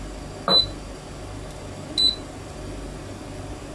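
SkyKitchen multicooker's control panel beeping twice, about a second and a half apart, the first beep with a click, as its dial is turned and pressed to select the frying mode.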